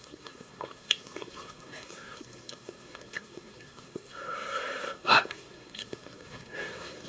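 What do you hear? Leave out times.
Close-up mouth sounds of a man eating rice and spicy beef tongue by hand: chewing and biting, with many short irregular clicks.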